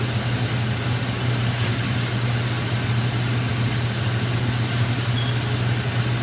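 Kitchen range hood fan running steadily: a constant low hum under an even rush of air, with a few faint high crackles.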